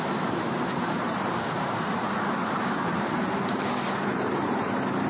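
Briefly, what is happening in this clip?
Crickets chirping in a steady, high-pitched, evenly pulsing chorus.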